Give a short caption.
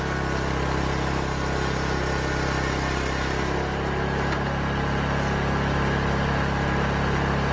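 Engine-powered saw ripping a log into lumber, its small engine running steadily under load.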